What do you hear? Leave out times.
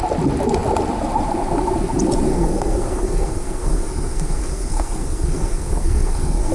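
Underwater sound picked up by a snorkeller's camera.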